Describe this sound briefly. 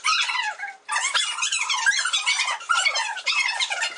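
Several young women chattering and laughing over each other in high, squeaky voices with no low end.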